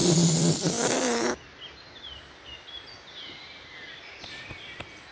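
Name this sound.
birds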